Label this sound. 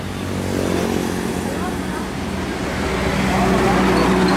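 traffic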